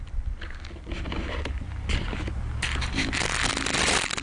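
The onboard camera of an RC Cessna model picks up a crackling, scraping rumble with scattered clicks as the model moves along the ground. It turns into a loud, harsh noise about three seconds in.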